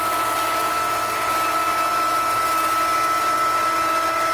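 Litter-Robot 3 drive motor running steadily as it turns the globe in its cleaning cycle: an even hum with a thin, high whine.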